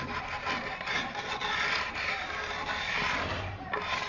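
Trowel scraping wet cement mortar against a wooden straight-edge on a plastered window border, in repeated rasping strokes.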